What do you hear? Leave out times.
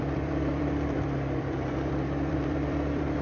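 Motorcycle engine running steadily while riding, heard from the rider's seat over road noise.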